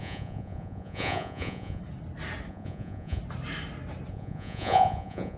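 People's short, quiet puffs of breath, several in a row, with a light tap about three seconds in and a louder breathy burst near the end.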